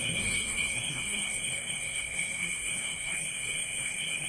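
Night insects trilling: two steady high-pitched trills with a faster pulsing chirp running over them.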